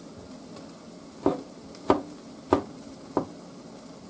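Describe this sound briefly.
Chef's knife slicing garlic cloves on a plastic cutting board.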